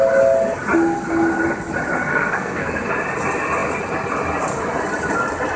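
Steady rushing noise of a Boeing 777 flight deck in cruise: airflow and air-conditioning noise filling the cockpit. Two short steady tones sound in the first two seconds, the second lower.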